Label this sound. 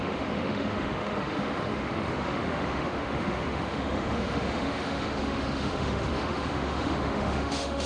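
helicopter engine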